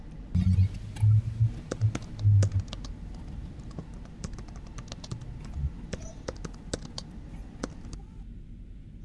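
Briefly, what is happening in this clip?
Typing on a laptop keyboard.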